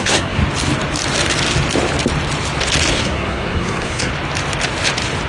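Pages of a Bible being turned by hand: a run of short, irregular paper rustles and flicks, loudest about two and a half seconds in, with a couple of lighter ones near the end.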